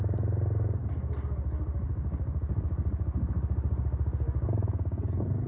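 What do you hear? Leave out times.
Small motorcycle engine running steadily while riding along a street, with a low, fast, even pulse.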